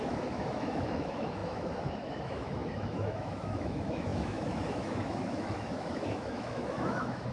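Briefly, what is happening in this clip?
Surf breaking and washing up on a sandy beach, a steady rush, with wind buffeting the microphone.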